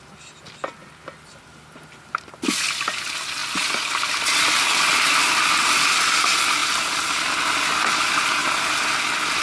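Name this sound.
frying meat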